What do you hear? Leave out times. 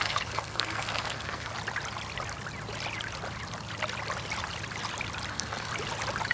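Small waves lapping and splashing at the river's edge, irregular and ongoing, over a steady low hum.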